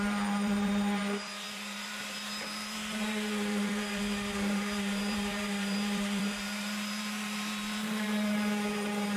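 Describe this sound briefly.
A power tool runs steadily, and for much of the time a random orbital sander hums on plywood.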